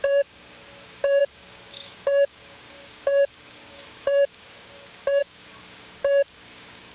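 Video countdown leader beeping: seven short beeps, one a second, all the same mid-pitched tone.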